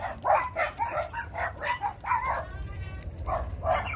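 Dogs barking in a quick run of short, high yaps, several a second, with a brief pause about three seconds in.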